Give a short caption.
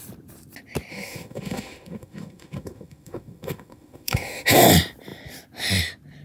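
Plastic animal figures being handled and knocked about on a carpet: a run of small clicks, scuffs and rustles.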